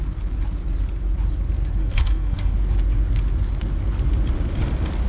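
Outdoor background noise: a steady low rumble, with a few short sharp clicks about two seconds in and again near the end.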